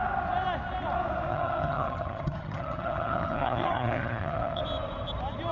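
Men's voices shouting and calling out across a football pitch during play, with a short high steady tone about four and a half seconds in.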